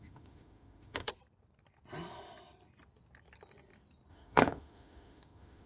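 Hard plastic clicks and knocks from fuel pipe quick-release connectors being pressed and tugged by hand, connectors that are refusing to release: a quick double click about a second in, a short rustle, a few light ticks, and a louder click about three-quarters of the way through.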